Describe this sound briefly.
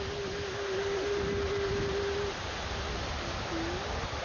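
Creek water rushing over rocky cascades in a steady hiss.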